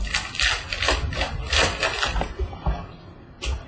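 Baseball trading cards sliding and flicking against one another as a stack is thumbed through by hand: a quick run of rustles over the first two and a half seconds, then a couple of single ones.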